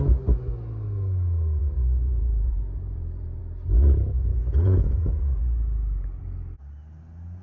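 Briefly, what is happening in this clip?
2019 Audi S4's turbocharged V6 on its factory exhaust.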